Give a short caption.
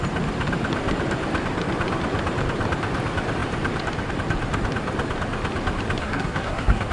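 Miniature live-steam locomotive, a model of the LNER B1 'Bongo', moving off.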